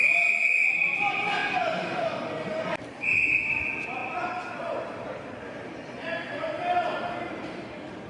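Referee's whistle blown twice: a long blast of about a second and a half, then a shorter one about two and a half seconds in, over shouting voices, with a sharp knock just before the second blast.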